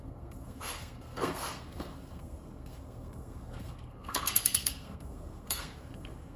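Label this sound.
torque wrench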